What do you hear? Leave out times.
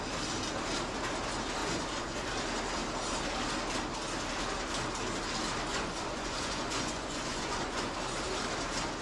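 Hay bale elevator running, its chain conveyor clattering steadily.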